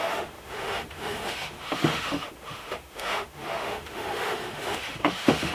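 Metal hand plane shaving a clamped hardwood blank: a series of short planing strokes, roughly one a second, each a brief scraping hiss of the iron cutting a shaving.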